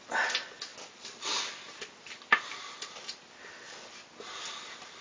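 Spatula scraping thick energy-bar batter out of a metal stand-mixer bowl into loaf pans in a few short scrapes and swishes, with one sharp knock about two and a half seconds in.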